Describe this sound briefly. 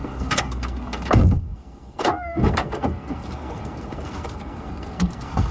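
Someone getting out of a car: clicks, knocks and rustling from inside the cabin.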